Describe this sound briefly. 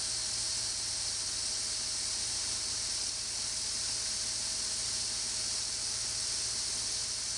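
Small stainless-steel olive paste machine running steadily while it crushes olives into paste: an even, high-pitched whir with a constant tone and a low hum underneath.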